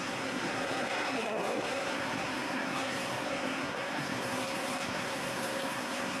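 Steady rushing kitchen noise from a steaming pot, with metal tongs clinking against the stainless steamer tray and plate as steamed dumplings are lifted out; the loudest clinks come about a second in, lighter ticks later.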